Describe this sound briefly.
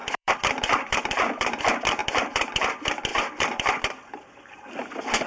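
Sewer inspection camera being fed down the line on its push cable.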